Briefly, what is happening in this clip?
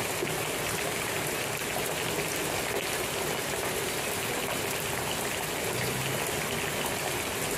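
Light rain falling outside a window: a faint, steady patter with scattered drips.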